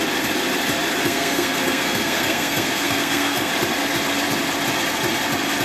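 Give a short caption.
Old horizontal band sawmill running steadily, its band blade cutting through an oak log: an even, unbroken machine noise with no pauses.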